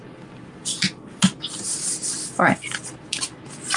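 Paper and cardstock being handled and pressed into place: a few sharp paper clicks and a brief hissing rustle of card sliding.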